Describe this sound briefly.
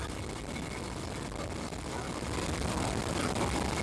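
Moto Guzzi Eldorado's big-bore V-twin running on the move, under heavy wind rush on the microphone.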